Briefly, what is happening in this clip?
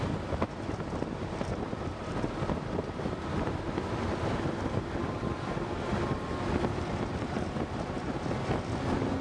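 Car engine pulling hard and easing off on track laps, its pitch rising and falling with acceleration and gear changes, under heavy wind and road noise heard from inside the cabin.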